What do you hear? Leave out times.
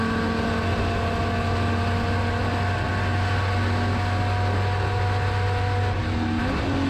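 Chevrolet Opala race car's 250 cu in (4.1-litre) straight-six at full throttle, heard inside the stripped cabin.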